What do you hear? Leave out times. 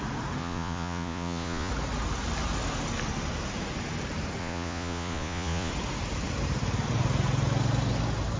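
Street traffic.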